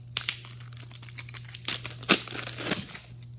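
Plastic wrapping on a pack of playing cards crinkling and crackling as hands work to open it, in two spells, the longer and louder one from about one and a half to two and a half seconds in.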